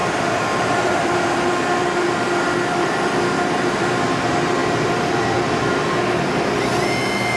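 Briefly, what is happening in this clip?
Tsugami BW12-III Swiss-type CNC screw machine running.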